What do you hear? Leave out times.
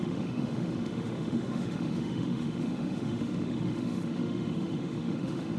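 Steady in-flight cabin noise of a Boeing 777-200 with Rolls-Royce Trent 800 engines: a dense low rush of airflow and engine noise, with a few thin steady whining tones above it.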